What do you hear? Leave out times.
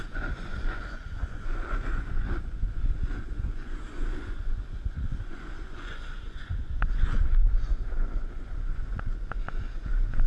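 Wind rushing over an action camera's microphone while snowboarding down a groomed piste, over the steady hiss and scrape of a snowboard carving packed snow.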